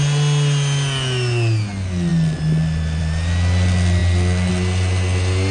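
Bosch random orbital sander with a polishing pad running on a fibreglass deck, a steady motor whine whose pitch drops about two seconds in and then holds.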